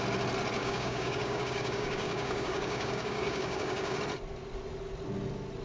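Two small outboard motors running steadily and driving the catamaran, heard close up over the churning water of their propeller wash. About four seconds in, the wash noise drops away suddenly and a quieter, steady engine hum continues.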